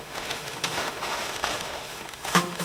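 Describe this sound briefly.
Plastic shopping bag rustling and crinkling as things are pulled out of it, with small handling knocks.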